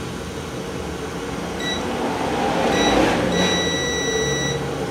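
Multimeter continuity beeper sounding as the probes touch points on a TV panel circuit board: two short beeps, then a steady beep lasting about a second. The beep signals continuity, a short circuit across the part being tested.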